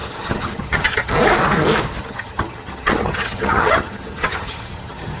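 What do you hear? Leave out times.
Fabric carry case of a lance sprayer being handled and opened: a series of short scraping, rustling noises from the cloth and its fastenings.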